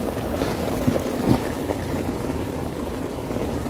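Pot of macaroni boiling in water, a faint steady bubbling hiss, with a couple of soft ticks between one and one and a half seconds in.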